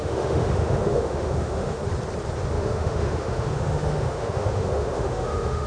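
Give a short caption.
Steady low rumble of wind on the microphone over a distant hum from the port across the harbour.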